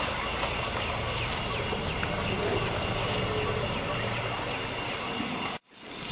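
Steady high-pitched chorus of forest insects, with a faint low hum underneath. The sound cuts out abruptly about five and a half seconds in and fades back up.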